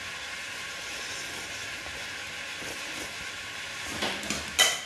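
Steady background hiss. Near the end, a metal spoon scrapes and clinks a few times against a ceramic soup bowl, with one sharp clink the loudest.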